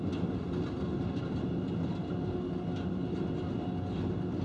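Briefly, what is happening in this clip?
Car-carrying train running at speed, heard from inside a car riding on one of its wagons: a steady rumble of wheels on rails, with a few sharp knocks from the track.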